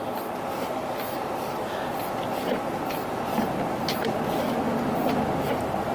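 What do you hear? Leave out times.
Steady hum with a few sharp clicks and knocks.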